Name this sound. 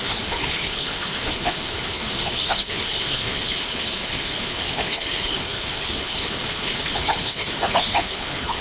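chicken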